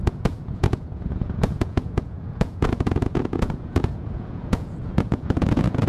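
Fireworks barrage: many shells bursting in quick succession, several bangs a second over a continuous low rumble. The bangs grow denser near the end.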